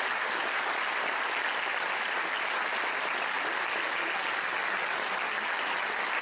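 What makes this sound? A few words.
audience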